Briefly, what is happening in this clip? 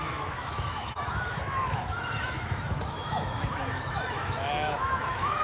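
Volleyballs being struck in a rally, several sharp smacks of ball on hands and arms, over a steady din of many voices talking and calling in a large, echoing sports hall.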